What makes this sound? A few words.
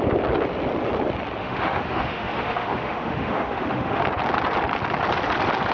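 wind noise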